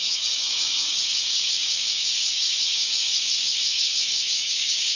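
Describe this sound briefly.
Chorus of bear cicadas (Cryptotympana facialis, kumazemi), many singing at once in a steady, rapidly pulsing high-pitched buzz.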